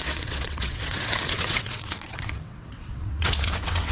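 Packaging crinkling and crackling as it is handled. There is a long spell first, then a short burst about three seconds in.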